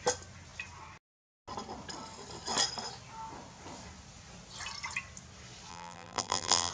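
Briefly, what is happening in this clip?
Metal ladle clinking against an aluminium cooking pot as cloudy liquid is scooped and poured back, several sharp clinks with a short metallic ring over the sloshing and splashing of the liquid.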